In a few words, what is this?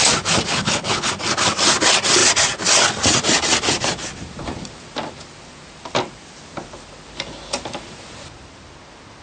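hand tool on wood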